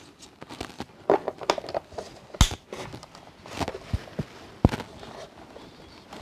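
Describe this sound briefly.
Hard plastic clicking and knocking as grey plastic strut pieces are pushed and clipped into the white plastic wall of a Hasbro Tantive IV Corridor toy playset: a scattered series of sharp clicks.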